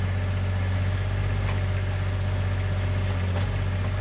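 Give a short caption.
Compact loader's engine running steadily while its stake-puller attachment pulls tent stakes.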